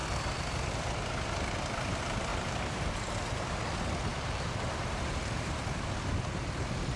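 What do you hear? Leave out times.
Engines of a line of antique farm tractors running as they drive past, a steady low mechanical sound.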